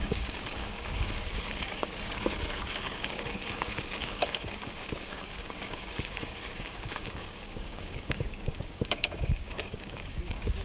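Bicycle riding: steady rolling tyre noise with fine crackle and rattle, wind buffeting the microphone, and a few sharp clicks about four and a half and nine seconds in.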